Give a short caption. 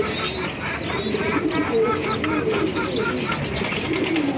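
A loft of caged domestic pigeons cooing over and over in many overlapping low calls. Higher chirps from other birds are mixed in, with occasional wing flaps.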